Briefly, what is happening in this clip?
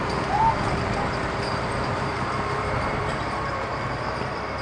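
Steady vehicle and traffic noise picked up by a dashcam microphone inside a stopped car.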